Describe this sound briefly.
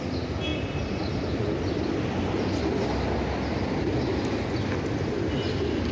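A flock of feral rock pigeons cooing continuously while feeding, over a steady low rumble.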